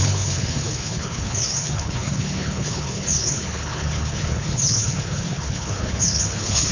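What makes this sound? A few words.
bird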